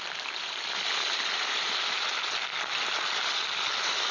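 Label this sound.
frying meat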